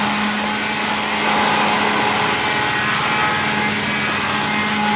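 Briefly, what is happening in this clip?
Steady mechanical hum from an unseen motor.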